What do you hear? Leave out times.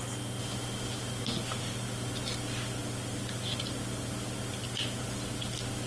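Cardstock pieces being handled and pressed into place by hand: faint rustles and small taps.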